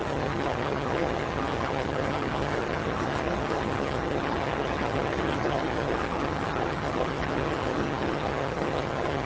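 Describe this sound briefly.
Steady rushing, splashing water, even and unbroken.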